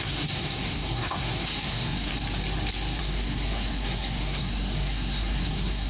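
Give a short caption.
Chopped garlic sizzling in hot cooking oil in a frying pan: a steady hiss with scattered small pops and crackles.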